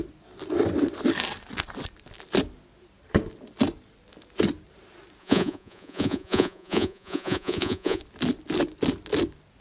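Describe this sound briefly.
Glossy slime mixed with small beads being squeezed, poked and folded by hand.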